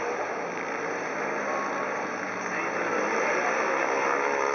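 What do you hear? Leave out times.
Speedway motorcycles' 500 cc single-cylinder methanol engines racing around a dirt oval.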